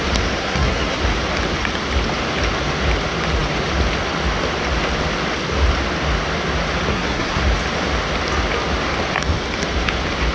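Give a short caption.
Steady heavy rain falling, with many scattered sharp ticks of drops striking close by and an uneven low rumble underneath.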